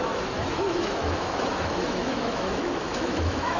Stadtbad Tiergarten, swimming pool on a winter wednesday
Air temperature outside: -3°C, air temperature inside 29°C, water temperature 27°C.
It makes you wanna move...